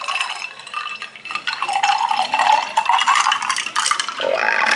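A spoon stirring an iced coffee drink in a glass, with rapid, continuous clinking of ice and metal against the glass.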